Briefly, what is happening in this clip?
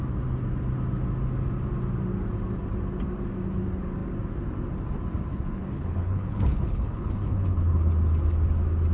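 Road noise inside a moving car at freeway speed: a steady low hum of engine and tyres, its low drone shifting in pitch now and then, with a few faint clicks.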